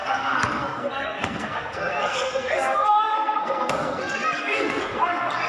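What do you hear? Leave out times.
A basketball bouncing on a hard court floor and sneakers squeaking in short chirps as players move, with players' voices calling out in a reverberant hall.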